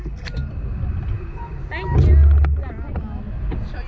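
Clicks and clunks of the Slingshot ride's seat restraints being unbuckled and the shoulder harnesses swung up. A loud low rumble comes a couple of seconds in.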